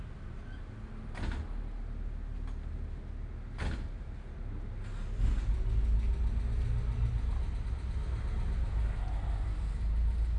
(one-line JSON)
{"title": "Yangmei, Taoyuan - Traffic Noise", "date": "2013-08-14 12:06:00", "description": "Noon, the streets of the community, traffic noise, Sony PCM D50+ Soundman OKM II", "latitude": "24.92", "longitude": "121.18", "altitude": "195", "timezone": "Asia/Taipei"}